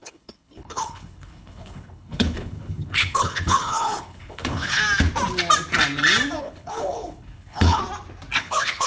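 A baby laughing in several bursts of high, wavering laughter over a low room hum.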